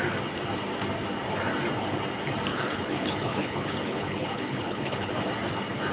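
Fingers squishing and mixing rice and fish curry on a steel plate, with a few light sharp clicks and soft rustles over a steady background hiss.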